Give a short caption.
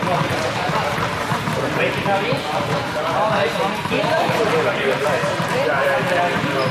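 Several people talking and calling out over one another in a large, echoing sports hall, with a ball bouncing repeatedly on the wooden court floor.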